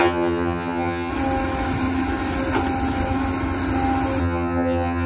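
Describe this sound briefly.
Diesel engine of a hydraulic excavator running steadily under working load while digging wet soil, with a deep hum and tones that shift a little as it works.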